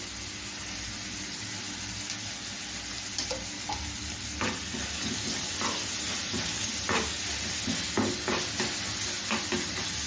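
Sliced onions sizzling steadily in hot oil and ghee in a pan, sautéing. From about one and a half seconds in, a spoon stirs them, scraping and tapping against the pan several times.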